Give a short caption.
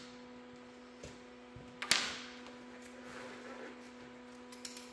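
Knocks and clatter of tools and metal parts being handled.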